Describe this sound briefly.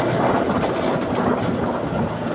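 Mahindra tractor's diesel engine running while driven along the road, its pitch slowly rising and falling as the engine speed changes.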